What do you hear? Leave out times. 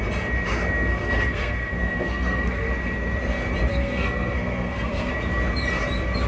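Passenger train running on the rails: a steady low rumble with a high, even whine over it and a few light clicks from the track.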